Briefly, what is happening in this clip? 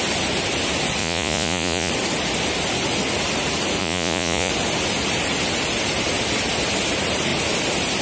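Floodwater rushing and churning in white waves over a low dam overflow.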